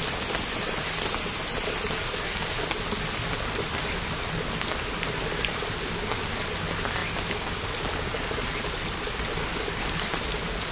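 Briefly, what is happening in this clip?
Steady patter and hiss of light rain falling on paving and foliage.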